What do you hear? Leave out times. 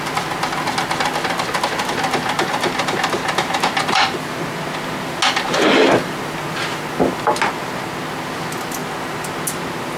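Scattered clicks, taps and knocks of a screwdriver and hard plastic parts as screws are driven to fasten a 3D-printed snowblower attachment.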